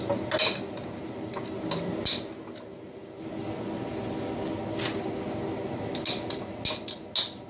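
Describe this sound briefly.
Metal spoon clinking against a glass jar while ube jam is scooped out: about eight sharp clinks, scattered and uneven, some in quick pairs.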